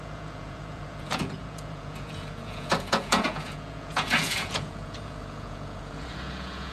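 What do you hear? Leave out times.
ASV SR80 compact track loader's turbocharged diesel engine idling steadily.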